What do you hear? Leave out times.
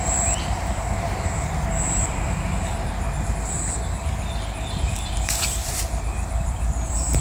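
Outdoor ambience.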